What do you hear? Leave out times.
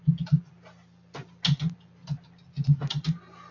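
Typing on a computer keyboard: irregular runs of keystrokes with short pauses between them, over a faint low hum.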